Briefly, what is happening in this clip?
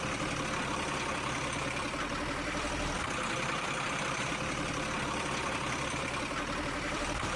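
A steady engine idling drone with a couple of sharp clicks.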